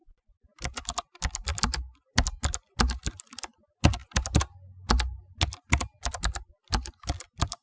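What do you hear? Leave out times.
Typing on a computer keyboard: quick runs of clicking keystrokes in bursts.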